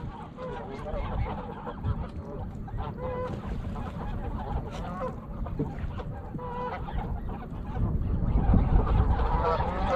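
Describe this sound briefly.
A flock of Canada geese honking on and off, the calls overlapping.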